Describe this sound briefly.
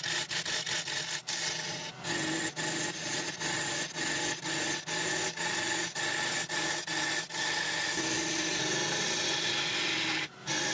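Wood lathe running with a steady hum while a turning tool cuts into the centre of a spinning spalted ash blank, a scraping, rasping cut.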